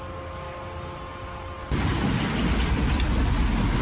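A steady hum with two tones, then, about two seconds in, a sudden change to louder street noise: road traffic with wind buffeting the microphone.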